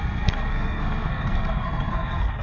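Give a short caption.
Motorcycle riding at road speed, its engine under a heavy rush of wind on the microphone.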